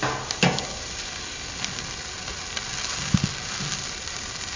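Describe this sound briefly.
Beef steaks sizzling on the grill grate of a portable smokeless fire stove, a steady frying hiss. Short knocks on the grate come now and then.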